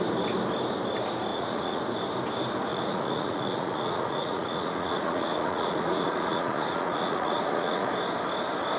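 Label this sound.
cricket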